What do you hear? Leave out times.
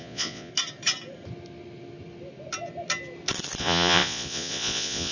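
Shielded metal arc (stick) welding: after several sharp metallic clicks.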